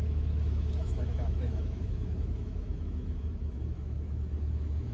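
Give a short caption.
Bus engine and road rumble heard from inside the cabin while driving in slow traffic. The low rumble is steady and swells several times as the engine pulls harder.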